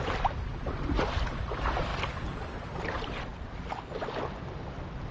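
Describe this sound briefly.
Shallow lake water lapping and splashing at the shore in irregular small splashes, with a low rumble of wind on the microphone.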